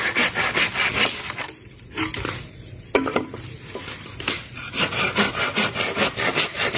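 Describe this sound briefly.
A hand saw cutting through bamboo in runs of quick back-and-forth strokes, with short pauses between runs.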